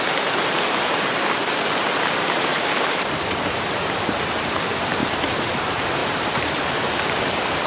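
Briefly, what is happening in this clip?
Steady rain ambience: a continuous, even hiss of rain falling, with no change in level.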